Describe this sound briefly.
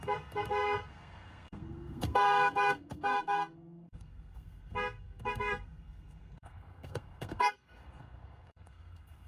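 Ram pickup truck horns honked from behind the wheel, several trucks in turn, in many short toots and a few longer blasts, over a low steady hum.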